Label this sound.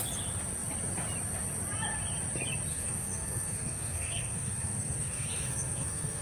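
bird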